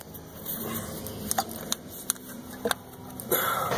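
A few small, sharp clicks and knocks of a thermostat being handled and pressed into its housing on the engine, over a low steady hum, with a brief louder rustle near the end.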